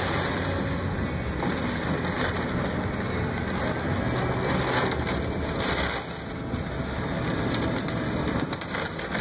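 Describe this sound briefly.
Heavy rain pelting the windshield and roof of a moving car, heard from inside the cabin as a dense, steady patter, with a faint low hum beneath.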